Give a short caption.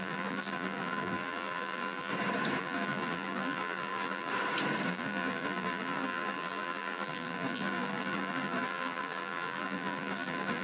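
Bathroom sink tap running steadily while cold water is splashed onto a face, with a few small splashes and drips over the flow.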